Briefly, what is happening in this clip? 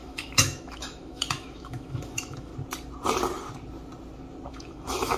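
Close-up eating sounds: a spoon clinking and scraping against a bowl, mouth noises while eating from the spoon, and chewing and biting on dried deer meat. These come as scattered short clicks and clinks with a few louder noisy bursts.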